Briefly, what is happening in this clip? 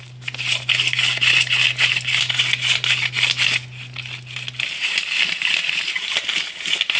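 Hand pepper mill being twisted, grinding peppercorns in a rapid dry crackle.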